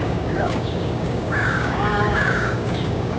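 A harsh bird call, a single caw lasting about a second, near the middle.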